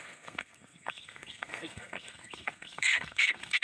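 Hooves of a Hallikar bull clopping on an asphalt road as it walks. Scattered at first, the knocks turn into a loud, quick, even run of steps about three seconds in.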